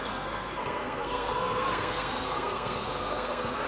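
Basketball game sounds on a court: the ball bouncing, with short high squeaks over a steady background hubbub.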